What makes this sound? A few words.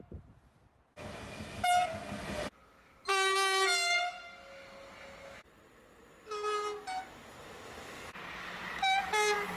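train horn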